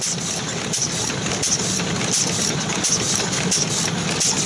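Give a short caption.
Karui 4.5 hp single-cylinder petroleum (kerosene) stationary engine running slowly and evenly, with a regular beat of firing strokes and mechanical knocks.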